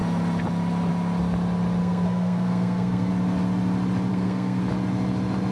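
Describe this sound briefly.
Honda BF350 5.0-litre V8 four-stroke outboard running at speed, with water rushing past the hull. The engine pitch steps up several times.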